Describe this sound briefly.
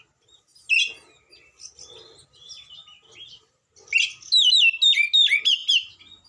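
Male oriental magpie-robin singing.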